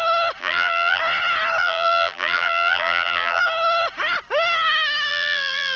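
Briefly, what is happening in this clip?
Loud, high-pitched wolf-like howling: about five long held cries, each with a slight waver and broken by a brief gap. The last two sweep up in pitch at their start and are held longer.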